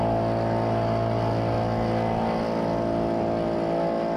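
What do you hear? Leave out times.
Gas leaf blower running steadily at constant speed: an even engine drone on a strong low hum that barely changes in pitch.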